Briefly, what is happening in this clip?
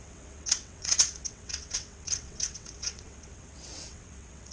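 Rubik's cube being twisted by hand: quick plastic clicks as the layers turn, in short runs.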